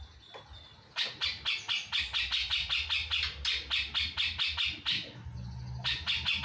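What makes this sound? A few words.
bulbul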